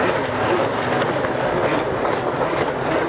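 Several racing jet skis running at high throttle through a turn, a steady mixed engine drone with the hiss of water spray.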